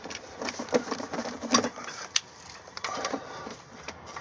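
Scattered light clicks and metal-on-metal taps as a socket on a long extension and a cordless impact gun are fitted onto a starter mounting bolt.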